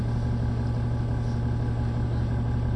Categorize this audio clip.
Sound effects > Vehicles